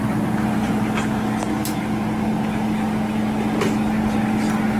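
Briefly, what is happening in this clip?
A steady machine hum with a few faint, short clicks scattered through it.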